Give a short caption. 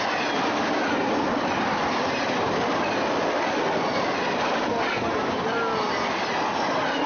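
Double-stack intermodal well cars passing at about 70 mph: a steady, loud rush of steel wheels on the rails, with a fast clickety-clack and now and then a brief wheel squeal.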